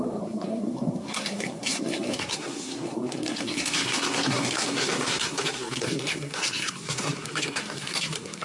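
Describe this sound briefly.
Old English Bulldogge pawing and stomping in the water of a plastic kiddie pool, making constant irregular splashes.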